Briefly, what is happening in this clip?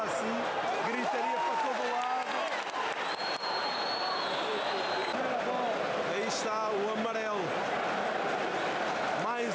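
Football stadium crowd: many voices shouting and calling over one another in a dense, loud din.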